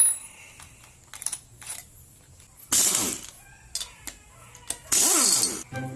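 Metal tool work on a motorcycle cylinder head: a sharp metallic clink as the power tool is lifted out, then two loud short sounds that fall in pitch, about two and a half and five seconds in.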